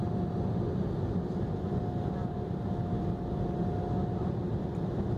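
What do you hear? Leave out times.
Jet airliner engine and airflow noise heard from inside the cabin during the climb after takeoff: a steady, even roar with a faint high hum held under it.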